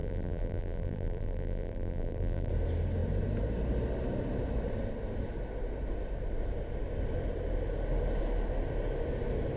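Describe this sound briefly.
Car driving on city streets: a steady low rumble of engine and tyre noise.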